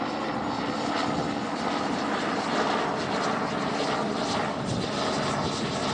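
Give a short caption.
Agusta A109 helicopter flying low overhead: rotor and twin turbine engines running, with a steady high turbine whine.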